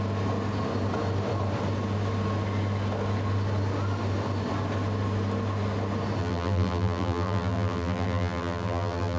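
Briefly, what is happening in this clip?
Electric dough divider-rounder machine running, a steady low motor hum.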